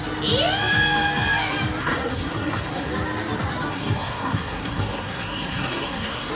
Voorhout, Den Haag, Nederland - Koninginnekermis
Koninginnekermis, Den Haag. The 'Queens fair', an annual fair that takes place around Queens day (April 30th)
Zuid-Holland, Nederland, European Union, April 2011